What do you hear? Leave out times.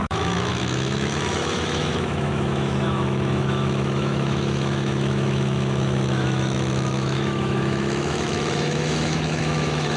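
Antique tractor engines in a tractor pull: one tractor's engine runs hard pulling the weight sled.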